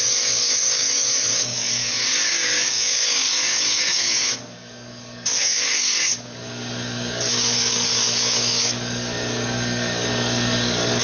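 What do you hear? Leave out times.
Bench grinder running while a birch wooden knife handle is pressed against its wheel, grinding with a loud hiss in several passes. Between the passes, only the motor's steady hum is heard.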